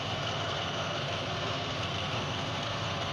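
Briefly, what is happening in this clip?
State Railway of Thailand diesel-electric locomotive 4142 idling while standing stationary, its engine running steadily with a constant high whine over it.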